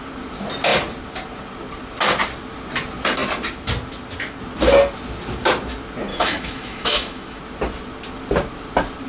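Hand tools clattering as someone rummages through a box of them: a run of sharp clicks and knocks at uneven intervals, the loudest about one and two seconds in.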